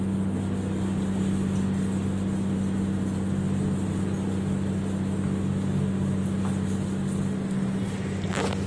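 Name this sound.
electric hum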